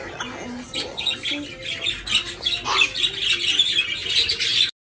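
A flock of budgerigars chattering in an aviary: many overlapping high chirps, warbles and squawks. The sound breaks off suddenly about a second before the end.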